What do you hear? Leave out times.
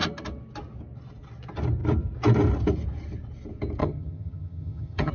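Metal clicks, scrapes and rattles from the oil burner's nozzle and ignition electrode assembly being worked loose and slid out of the burner tube.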